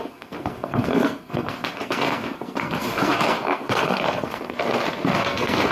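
Christmas wrapping paper crackling and rustling in irregular crackles as a wrapped present is handled.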